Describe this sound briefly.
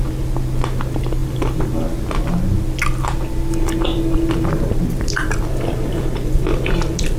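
Close-miked mouth sounds of a person biting and chewing the last of a chocolate-coated ice cream bar: many scattered short clicks and smacks. A steady low hum runs underneath.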